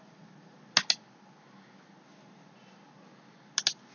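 Sharp clicks of computer input: one at the start, then two quick pairs, about half a second in and near the end, with faint room tone between.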